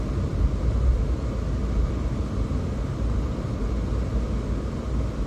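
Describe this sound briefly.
Steady low rumble of a car driving: engine and tyre noise on the road.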